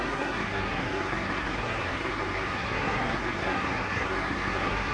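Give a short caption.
Compact tractor engine (RK 37) running steadily.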